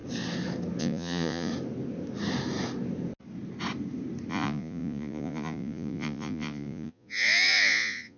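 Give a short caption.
Graphite pencil scratching and hatching on drawing paper, with soft brush-blending strokes, in a string of cut-together takes.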